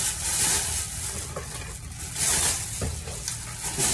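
Plastic shopping bag and packaging rustling and crinkling in a few short bursts as items are handled, the loudest about two and a half seconds in.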